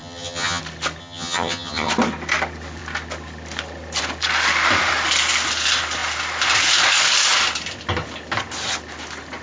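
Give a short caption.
Crushed stone (3/8-inch gravel) scooped from buckets and poured into a Harbor Freight 3.5 cu ft cement mixer's turning drum: rattling, rushing pours in several bursts.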